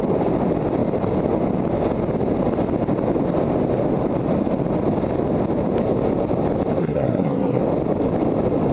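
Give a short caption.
Wind buffeting the microphone of a helmet-mounted camera while riding an electric motorcycle at road speed: a steady, loud rush.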